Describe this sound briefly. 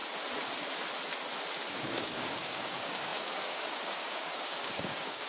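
Heavy rain pouring steadily onto pavement, puddles and tree leaves: an even, unbroken hiss.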